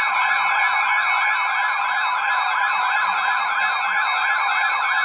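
A bank of weather-alert radios sounding their alarms at once for a severe thunderstorm warning: a loud warbling siren tone rising and falling about four times a second, over steady alert tones including one near 1 kHz, the weather-radio warning tone.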